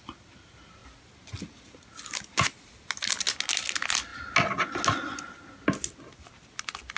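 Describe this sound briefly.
Scissors cutting open the foil wrapper of a Pokémon card booster pack, with crinkling of the wrapper in three bursts and sharp snips.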